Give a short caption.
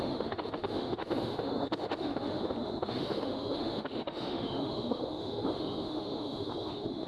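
Speedboat's outboard motor running steadily at speed, under the rush of the wake's churning water and wind buffeting the microphone in gusts.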